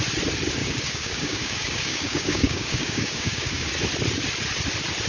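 Waterfall pouring and splashing onto rock and shallow water: a steady rushing hiss.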